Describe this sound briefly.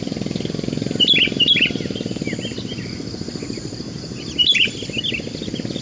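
Sooty-headed bulbul calls.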